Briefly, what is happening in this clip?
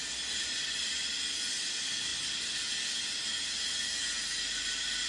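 A loud steady hiss of escaping gas.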